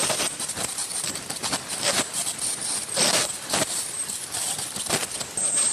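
Ultrasonic dental scaler tip working along a small dog's teeth to remove tartar: irregular clicking and scraping of the metal tip against tooth and tartar, with a thin high whine that comes in near the end.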